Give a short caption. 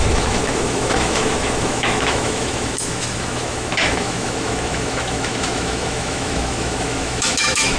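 Kitchen food-prep noises on a stainless-steel drainboard.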